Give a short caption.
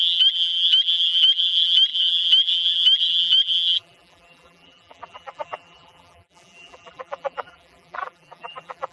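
Frog calls from several recordings in turn.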